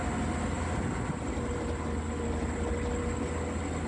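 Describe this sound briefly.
Caterpillar 12H motor grader's diesel engine running steadily while the machine works, heard from inside the cab as a continuous low drone.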